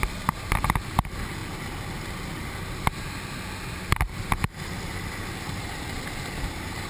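Steady drone of a jump plane's engine and propeller heard inside the cabin, with several sharp knocks near the start, about three seconds in and a little past four seconds.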